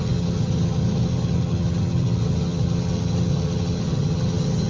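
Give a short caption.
2017 Triumph Street Triple 765R's inline three-cylinder engine through an SC-Project SC1-R titanium exhaust, cruising at steady revs, with no wind noise.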